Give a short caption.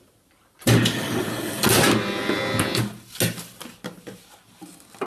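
Passe-partout mat-cutting machine being set and run: a string of clicks and knocks as stops and the knife are set.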